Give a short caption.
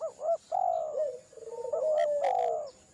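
A dove-call lure recording mixing spotted dove, zebra dove and ringneck dove.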